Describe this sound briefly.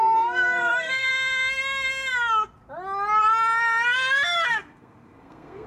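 Two cats, a tabby and a calico, yowling at each other in a fight standoff: four long, wavering caterwauls in a row with short gaps.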